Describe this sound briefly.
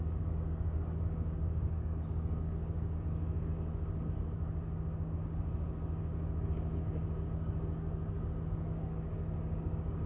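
Steady low hum of an idling engine, unchanging throughout.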